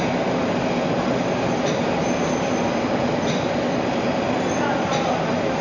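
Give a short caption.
Automatic roti-making machine running: a steady mechanical clatter of rollers and conveyors with a sustained squealing tone.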